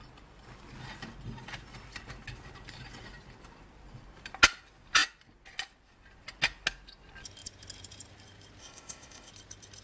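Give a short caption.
Small metal parts of an old electric cooker hotplate being handled and taken apart: scattered light clicks and clinks of sheet metal, wire and screws.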